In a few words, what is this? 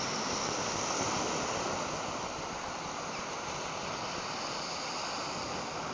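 sea surf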